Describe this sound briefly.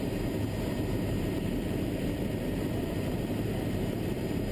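Helicopter engine and rotor running steadily in flight, a loud continuous drone heard from inside the cabin.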